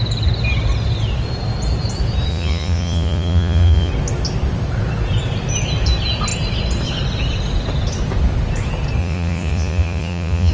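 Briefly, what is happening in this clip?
Outdoor springtime ambience: several wild birds calling and singing in short chirps and trills, over a steady low rumble.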